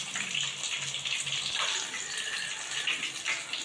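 Chicken chap deep-frying in hot refined oil in a kadai: a steady bubbling sizzle with a few sharper crackles, and a metal spatula scraping in the pan near the end as the piece is turned.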